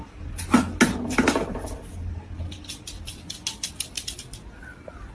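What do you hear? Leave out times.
A small dog's claws ticking quickly on a hard floor as it trots about, over a low steady hum.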